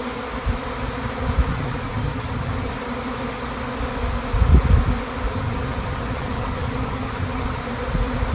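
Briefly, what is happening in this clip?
Honeybee swarm humming steadily as it flies around and settles into a bait hive.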